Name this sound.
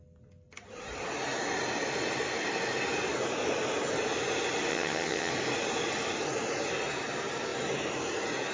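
hair dryer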